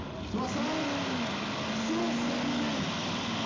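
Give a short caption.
Demolition-derby cars' eight-cylinder engines revving hard, their pitch rising and falling over and over as the cars spin and push in the dirt.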